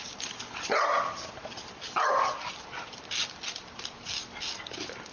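A young boxer puppy barks twice, about half a second in and again just over a second later. Faint scratchy clicks sound in between.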